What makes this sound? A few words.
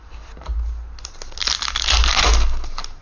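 card pack wrapper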